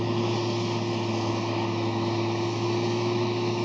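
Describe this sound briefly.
New Holland TM155 tractor's six-cylinder diesel engine running steadily under load while pulling a five-furrow plough through stubble: an even drone with a steady hum whose pitch holds nearly constant.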